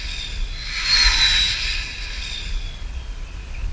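The RC supercar's dual TP4070 brushless electric motors give a high-pitched whine as the car speeds past. It is loudest about a second in, then falls in pitch as the car goes away, over a low rumble.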